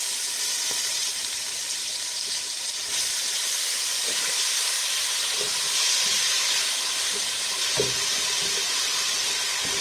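Ginger-garlic paste sizzling in hot oil with whole spices in a steel pot: a steady hiss, with a few short knocks of a wooden spoon stirring near the end.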